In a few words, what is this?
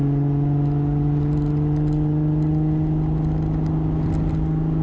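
car engine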